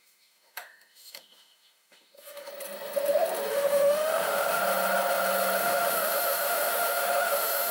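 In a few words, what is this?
lathe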